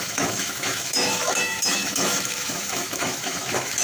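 Onions and ginger-garlic paste sizzling in hot oil in a metal kadai, stirred with a metal spatula. The spatula scrapes and clicks against the pan several times over a steady frying hiss.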